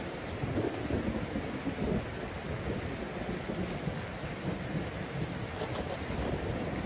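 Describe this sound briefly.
Heavy rain pouring steadily, with low rumbles of thunder swelling and fading underneath.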